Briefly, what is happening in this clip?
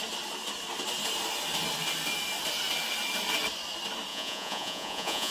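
A large sawmill band saw running and cutting through timber: a steady hissing rasp with a high whine from the blade.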